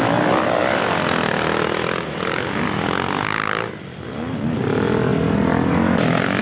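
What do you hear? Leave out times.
Motocross dirt bike engines revving hard as the bikes race by, the pitch climbing and falling again and again as the riders accelerate, shift and back off.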